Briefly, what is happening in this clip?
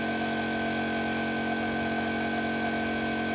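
Air compressor motor running steadily under the continuous air hiss of a spray gun spraying PU sealer.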